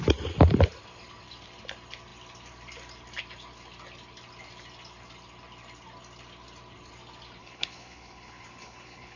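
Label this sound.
aquarium filter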